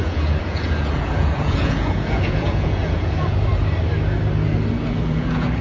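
City street traffic noise with a vehicle engine running nearby, a steady low drone, joined by a second steady hum near the end.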